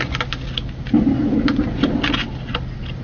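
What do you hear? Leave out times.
Plastic instrument-cluster housing being pried and worked apart by hand: scattered clicks and snaps with short spells of rubbing and scraping.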